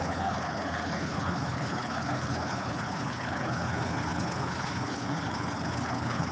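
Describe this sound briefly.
Asphalt paver's engine running steadily at a constant speed as the machine lays asphalt.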